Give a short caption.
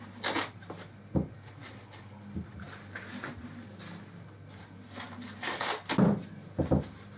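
Fresh sweet corn ears being husked by hand: green husks and silk torn and stripped off in irregular crackling rustles and rips, some sharp and loud, over a faint low steady hum.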